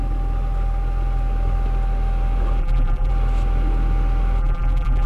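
Steady low engine hum at idle, with a thin steady whine above it.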